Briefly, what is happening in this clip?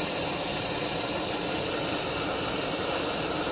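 Portable gas canister stove burning under a tall pot: the steady hiss of the burner flame.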